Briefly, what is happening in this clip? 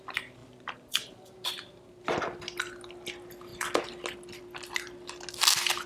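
Close-up chewing and crunching of crisp butter masala dosa, in irregular bites and crackles.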